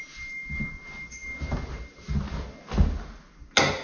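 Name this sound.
footsteps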